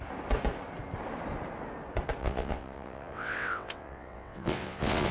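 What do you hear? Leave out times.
Fireworks salute: aerial shells firing from mortars and bursting overhead in a series of sharp bangs.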